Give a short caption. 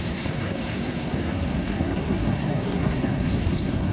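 Freight cars of a mixed freight train rolling past on a curve: steady rumble and clatter of steel wheels on rail with high, thin wheel-flange squeal.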